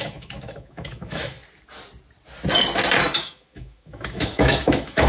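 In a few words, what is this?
metal parts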